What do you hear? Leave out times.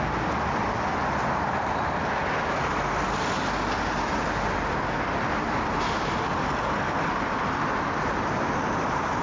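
Steady road traffic noise from a busy city street, a continuous hum of passing vehicles.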